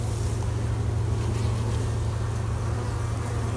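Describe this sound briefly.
Honeybee colony on an opened hive humming steadily.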